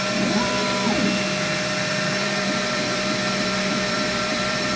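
xTool S1 40 W diode laser engraver running a job: its exhaust fan and air assist make a steady whir with a high-pitched whine, while the laser head's motors sound in short, repeating sweeps as it engraves.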